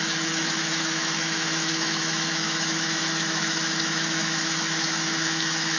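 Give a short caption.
Electric pump running with a steady hum while water sprays from a perforated PVC pipe and falls in a curtain, splashing continuously.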